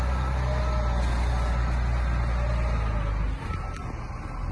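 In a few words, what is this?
wheel loader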